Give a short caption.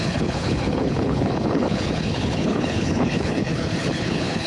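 Double-stack container train of well cars rolling past at close range: a loud, steady rumble of steel wheels on rail, with thin high wheel squeals coming and going.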